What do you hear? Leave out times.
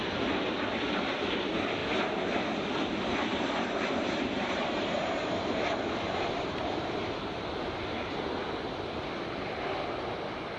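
Boeing 737-600 on landing approach with its landing gear down, its CFM56 turbofan engines flying past: a steady rushing engine noise.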